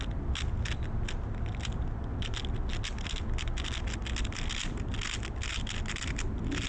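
A 3x3 Rubik's Cube being speed-solved by hand: rapid plastic clicks and clacks of its layers being turned, in quick irregular runs that are densest about five seconds in and again near the end.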